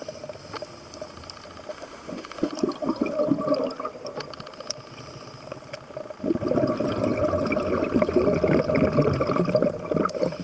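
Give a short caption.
A scuba diver breathing through a regulator, heard underwater.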